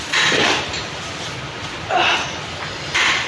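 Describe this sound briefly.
Iron dumbbells clanking and knocking as they are lifted and handled.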